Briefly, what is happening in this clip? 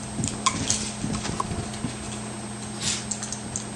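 Sheltie puppy and Maine Coon cat play-fighting.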